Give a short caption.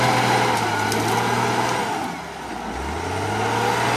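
Wheel loader's diesel engine working hard while the machine is stuck in mud.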